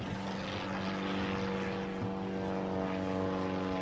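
1933 Great Lakes biplane's piston engine and propeller droning steadily overhead in aerobatic flight, growing a little louder.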